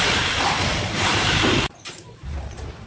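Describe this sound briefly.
Soil pouring out of a tipped wheelbarrow onto a dirt pile.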